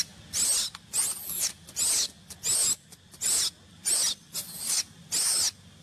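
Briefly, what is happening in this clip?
Baby macaque screaming over and over.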